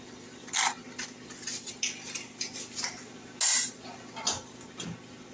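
Scattered light clicks and knocks at a gas stove as a burner is lit under a small saucepan, with one louder clack a little under three and a half seconds in.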